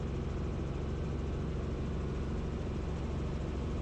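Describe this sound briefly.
Helicopter in flight, its rotor and engine giving a loud, steady drone.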